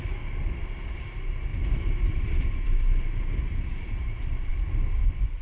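Honda Super Cub C125's small single-cylinder four-stroke engine and exhaust running while riding, with wind rumbling on the microphone.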